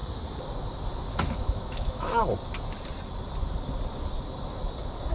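A steady high insect chorus buzzes from the trees over a low rumble. A sharp click comes just under one and a half seconds in, and a short cry of "Ow!" about two and a half seconds in.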